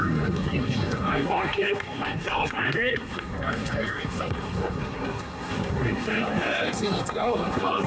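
Men shouting indistinct calls across a rugby field, in two bursts: one about one and a half to two and a half seconds in, and another near the end.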